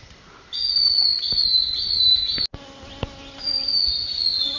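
Cicada droning at a steady high pitch. It starts suddenly about a second in, breaks off briefly near the middle, then starts again.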